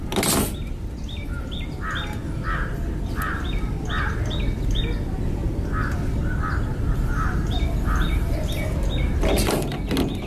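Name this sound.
scraping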